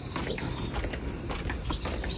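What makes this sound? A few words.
swallow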